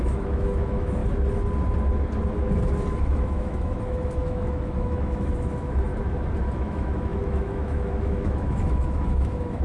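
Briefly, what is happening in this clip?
Electric trolleybus running through a tunnel, heard from inside the cab.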